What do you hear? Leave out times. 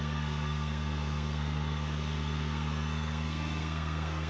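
Loaded Thaco Foland truck's diesel engine running at steady revs while its rear wheels spin and dig into sand and mud: the truck is bogged down.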